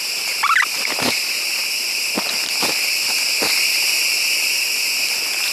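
A steady high-pitched whine with a few faint ticks, and nothing low beneath it.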